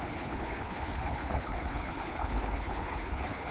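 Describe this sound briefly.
Spinning reel on a light rod being wound, under a steady low rumble of wind on the microphone.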